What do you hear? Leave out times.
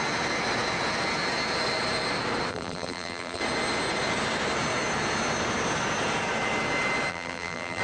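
Forrest Model 236 vertical-blade, traveling-table bandsaw running, its half-inch, 3-teeth-per-inch blade cutting through a plywood cylindrical shell. The noise is loud and steady, with a few faint high tones held over it.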